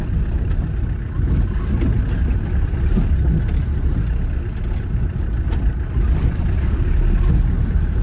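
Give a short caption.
Steady low engine and tyre rumble inside a car driving along a gravel track, with faint scattered ticks.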